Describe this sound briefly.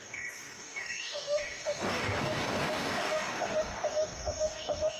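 Birds chirping and calling over one another.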